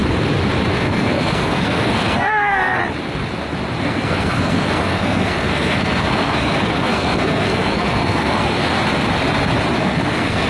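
Flash-flood torrent of muddy water rushing, a loud steady rushing noise, with a brief shout about two and a half seconds in.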